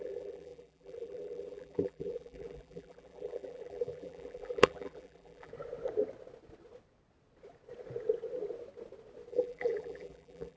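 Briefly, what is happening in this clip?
Muffled underwater noise through an action camera's waterproof housing.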